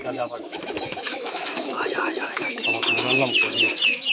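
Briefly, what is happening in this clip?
Domestic pigeons cooing in a loft, several birds overlapping continuously.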